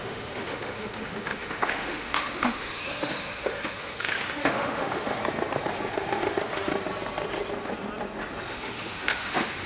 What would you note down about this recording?
skater auf der koelner domplatte, project: social ambiences/ listen to the people - in & outdoor nearfield recordings